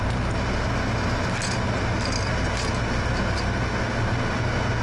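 Steady low machine hum, with a few faint light clicks from small parts being handled.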